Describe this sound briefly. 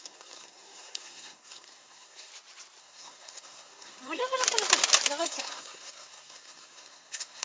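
Pigeons cooing.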